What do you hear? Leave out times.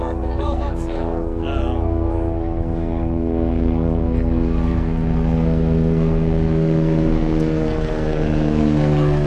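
Propeller airplane flying past.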